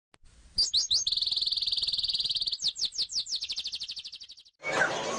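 Songbird singing: a fast trill of rapidly repeated high chirps, broken twice by quick downward-sweeping notes, then fading out.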